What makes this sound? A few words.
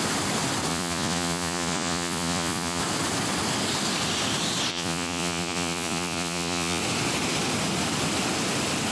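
stream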